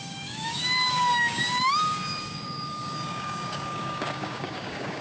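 Radio-controlled model airliner's ducted-fan motors whining as it flies past. The pitch climbs slowly, then steps up sharply a little over one and a half seconds in, holds steady and fades. Light rattling near the end as the model rolls on the runway.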